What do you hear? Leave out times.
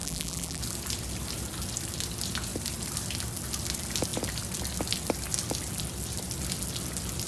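Steady freezing rain, with many small drops ticking as they strike ice-glazed ground and puddles of standing water.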